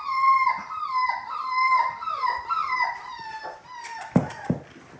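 Labrador puppy whining over and over, high-pitched calls about two a second, each sliding slightly down in pitch. It stops about four seconds in, followed by a few sharp knocks.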